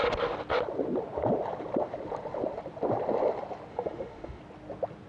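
A hooked fish splashing and thrashing at the water surface on the line. There is a sudden loud splash at the start, then irregular smaller splashes and gurgles that die away near the end.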